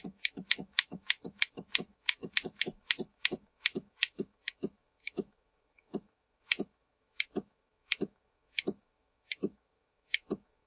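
A run of sharp clicks as the CNC mini mill's X axis is step-jogged toward the edge finder a little at a time. They come about three a second at first, then slow to about one every two-thirds of a second about halfway in.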